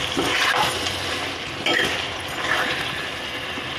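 A spoon stirs bottle gourd pieces frying in oil in a metal kadai, scraping sharply against the pan about a second in and again near two seconds, over a steady low sizzle.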